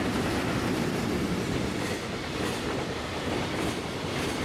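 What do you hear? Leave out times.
A container freight train, the Seino Kangaroo Liner hauled by an EH500 electric locomotive, running through at speed.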